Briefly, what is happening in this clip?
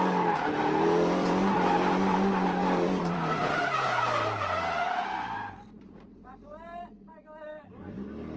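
Nissan Silvia S14's SR20 four-cylinder engine heard from inside the cabin, revving hard with the revs climbing and falling over and over through a drift, with tyres skidding.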